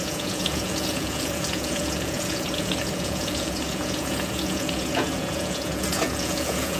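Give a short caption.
Sliced onions sizzling in hot oil in a karahi, with a metal spatula scraping and clicking against the pan as they are stirred.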